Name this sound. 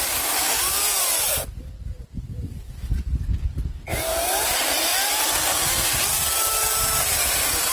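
chainsaw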